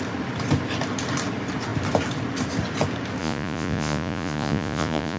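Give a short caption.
Wax-paper packs of 1989 Donruss baseball cards being pulled from a cardboard box and set down in a stack.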